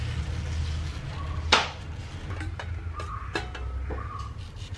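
Kitchen knife slicing a peeled ripe mango over a steel plate: a few sharp clinks as the blade or dropped pieces hit the plate, the loudest about a third of the way in and another near the end, over a steady low hum.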